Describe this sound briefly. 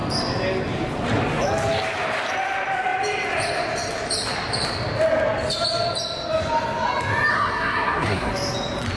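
Basketball being dribbled on a hardwood gym floor, with many short bounces, over steady talk and calls from players and spectators, all echoing in a large hall.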